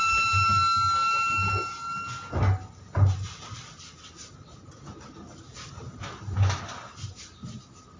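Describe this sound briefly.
Steady machine whine with a high tone, fading for a while, running again.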